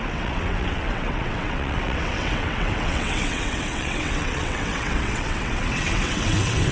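Street traffic: a steady rush of passing cars, with a heavier vehicle's low engine drone coming in about six seconds in.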